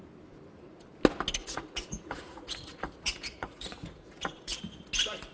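Table tennis rally: the ball knocking off the rackets and the table in quick, sharp clicks, starting about a second in and running on at a few hits a second.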